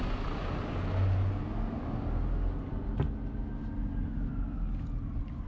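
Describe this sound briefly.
Street traffic.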